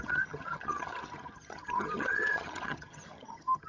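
A small boat being paddled across a lake, the paddle swishing and dripping in the water, with louder strokes near the start and about two seconds in. Over it a bird sings a string of short whistled notes, some rising.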